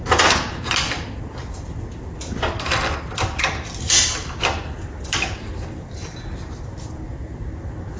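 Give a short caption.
Scattered metallic clacks and knocks from sheet-metal forming at a lever-operated shrinker-stretcher: the lever being worked and the formed metal piece being handled on the steel stand.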